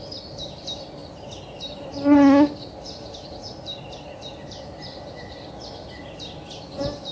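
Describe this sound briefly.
A flying insect buzzing close to the microphone in several short passes.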